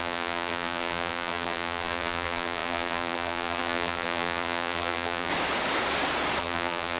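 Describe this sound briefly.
Steady, even hiss with no pitched buzz in it and no changes.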